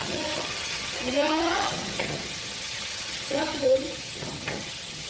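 Food sizzling in oil in a frying pan on a gas stove, stirred and scraped with a wooden spatula, with a sharp knock about three and a half seconds in.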